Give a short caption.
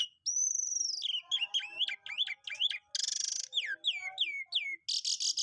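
Asian pied starling (jalak suren) singing without pause: a loud, varied medley of gliding whistles, rapid rattling trills and harsh chattering notes.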